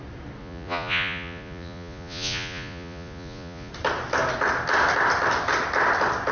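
A cue tip striking the cue ball with a sharp click on a billiards table, and the cue ball clicking into an object ball about a second and a half later. Then a short burst of clapping, about four claps a second for nearly three seconds.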